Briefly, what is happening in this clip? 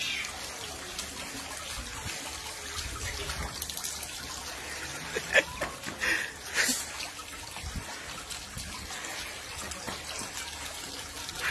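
Small stone garden fountain's jet trickling and splashing steadily into its basin. A few sharp clicks or knocks cut through it.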